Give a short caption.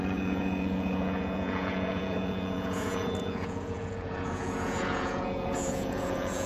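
Radio-controlled rock crawlers' brushless electric motors whining at crawling speed, a steady hum that shifts in pitch with the throttle.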